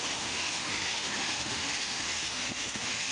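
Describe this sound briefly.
Two coupled TGV Duplex double-deck high-speed trainsets (Duplex 250 and EuroDuplex 4720) passing at speed.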